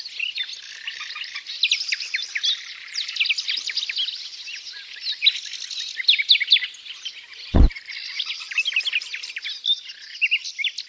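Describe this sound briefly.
Small birds chirping in quick, high calls.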